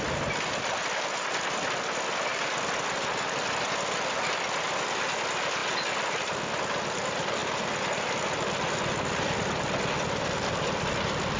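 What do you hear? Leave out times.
Vintage Steyr tractor's diesel engine running steadily as it tows a reaper-binder, mixed with the binder's mechanical clatter from its cutter bar, reel and canvases.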